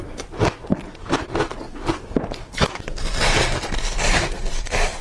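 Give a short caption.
Close-miked crunching and chewing of frozen, powder-coated coloured ice, with irregular crackly bites and crunches one after another.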